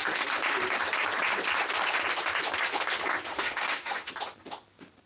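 Audience applauding: many hands clapping at once, which dies away about four and a half seconds in.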